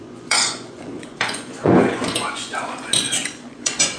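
A metal spoon and fork clink and scrape against a dish while eating, in a few separate sharp clinks. A heavier knock comes a little before two seconds in and is the loudest sound.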